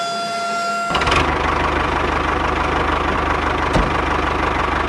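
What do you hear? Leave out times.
Miniature homemade toy tractor running steadily with an engine-like hum and fast, even pulsing, broken by a couple of abrupt cuts.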